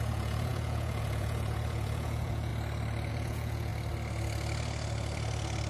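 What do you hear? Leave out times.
Sonalika DI 47 4x4 tractor's diesel engine running steadily under load while it drives a Shaktiman rotavator through wet paddy mud.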